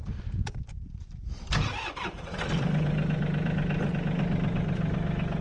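Compact tractor engine running, uneven and with a few clicks at first, then about three seconds in it comes up to a louder, steady run.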